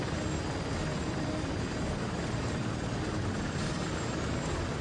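Military helicopter close by, its rotors and turbine engines making a steady, loud din.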